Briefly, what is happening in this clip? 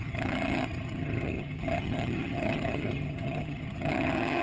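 Dirt bike engine revving up and down again and again while riding a rough off-road trail, with wind buffeting the microphone.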